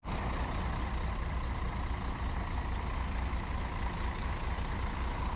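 Intercity coach's diesel engine idling steadily, a loud, even sound with a deep low rumble.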